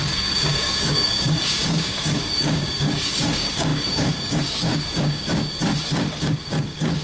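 1910 Swedish-built E2 steam locomotive working under way: a steady rhythm of exhaust chuffs from the chimney, growing more pronounced about halfway through at about three beats a second, over a steady high-pitched hiss of steam.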